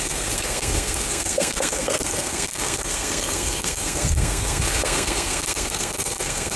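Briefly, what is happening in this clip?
Burgers and onions frying in an oiled frying pan over a campfire, sizzling steadily with many scattered small pops and crackles.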